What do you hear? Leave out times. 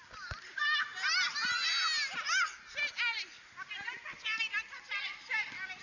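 Girls and women shouting, squealing and laughing over one another during a group game.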